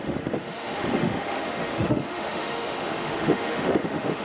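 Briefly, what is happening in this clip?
The twin GEnx-1B turbofan engines of a Boeing 787-8 jet airliner on approach and landing: a steady jet engine rush with a high, even whine over it.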